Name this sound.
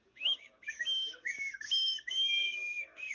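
whistle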